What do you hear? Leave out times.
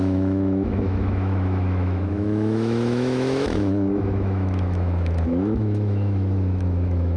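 Maserati MC20's twin-turbo V6 pulling hard through the gears. The pitch climbs steadily in each gear and drops sharply at each change, several times over.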